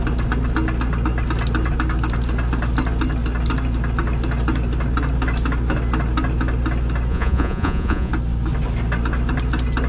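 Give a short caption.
Excavator's diesel engine running steadily, heard from inside the cab, with a fast, even rattle over its drone.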